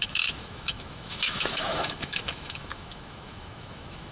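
Small ice-fishing rod and tackle being handled: a string of sharp, light metallic clicks and jingles, thickest in the first two seconds, then thinning to a few faint ticks.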